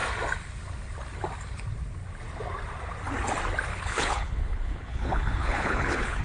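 Small waves washing onto the shore in slow, irregular swells, over a steady low wind rumble on the microphone.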